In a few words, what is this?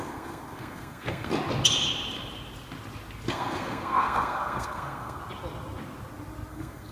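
tennis ball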